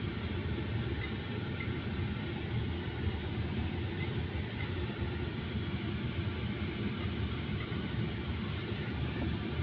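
Steady road and engine noise of a car driving slowly, heard from inside the cabin.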